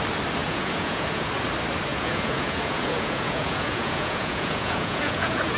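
Steady rushing hiss of fountain water splashing into a reflecting pool, with faint voices toward the end.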